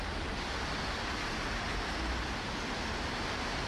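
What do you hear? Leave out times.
Steady road traffic noise on a busy city street: a constant, even hum of passing vehicles and engines, with no siren.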